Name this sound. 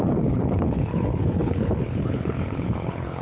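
motor scooter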